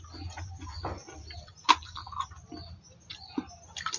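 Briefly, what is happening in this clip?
Close-up eating sounds of pakhala (fermented watered rice) eaten by hand: irregular soft mouth clicks and smacks of chewing.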